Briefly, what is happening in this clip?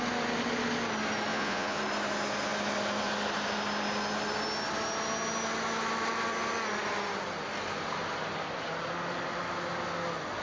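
Diesel engines of heavy dump trucks running under load across a construction site.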